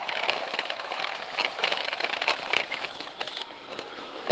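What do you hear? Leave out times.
Plarail battery-powered toy train running along plastic track: a steady whir with frequent irregular clicks.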